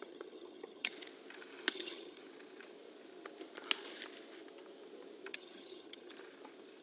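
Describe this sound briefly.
Baseballs smacking into leather gloves during a game of catch: about five sharp pops at uneven intervals.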